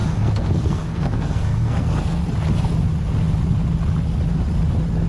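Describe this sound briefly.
A small boat's outboard motor running steadily at cruising speed, a constant low drone, with wind buffeting the microphone and water rushing past the hull.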